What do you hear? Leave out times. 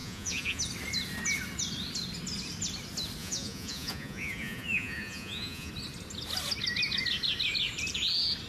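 Songbirds chirping and singing, with several fast trills, over a soft background hiss.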